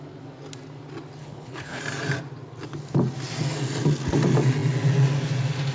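Fingers scraping frost off the inside wall of a freezer, a rough scratching that starts about one and a half seconds in and grows louder, with a couple of sharp knocks midway.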